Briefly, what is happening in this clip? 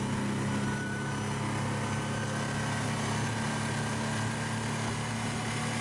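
Motorboat engine running at a steady, even speed while towing a water-skier, heard from aboard the boat, with the rush of the wake and spray over it.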